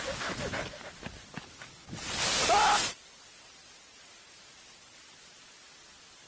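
Rough, jostling handling noise from a handheld camera carried on the run, then a very loud, distorted burst about two seconds in that cuts off abruptly. After it, a steady, even hiss of microphone static while the camera lies still on the ground.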